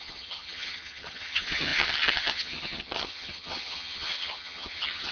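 Close-up eating sounds of a person chewing braised pork knuckle: wet chewing and smacking with many small irregular crackles.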